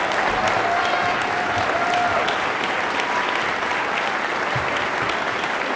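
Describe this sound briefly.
Large theater audience applauding.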